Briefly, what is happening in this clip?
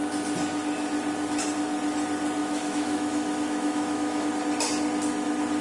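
Hydraulic metal baling press's electric motor and hydraulic pump running with a steady hum, growing slightly louder over time.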